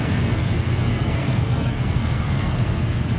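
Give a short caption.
Steady rumble and rush of a moving passenger train, wheels running on the rails, heard from an open carriage window.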